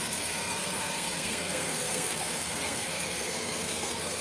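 Coin-operated Iseki rice milling machine running at work, a loud, steady mechanical rushing noise of its motor and the grain being milled.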